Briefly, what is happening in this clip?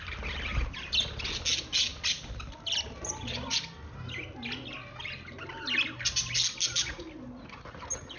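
A flock of budgerigars chattering.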